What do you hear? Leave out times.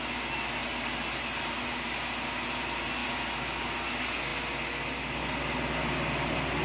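Large vertical band sawmill running with a steady hum.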